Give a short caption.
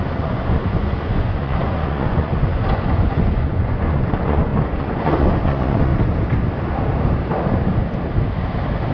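Plow truck running: a steady low engine hum.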